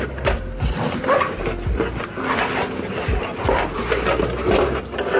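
Cardboard shipping box being opened by gloved hands: flaps pulled back and the cardboard rustling and scraping, with a couple of sharper knocks about three and a half and four and a half seconds in.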